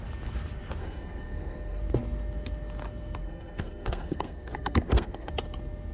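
Footsteps and a few knocks on a concrete floor, the loudest about five seconds in, over the steady low rumble of a 2008 Porsche Cayenne S's V8 idling after a cold start.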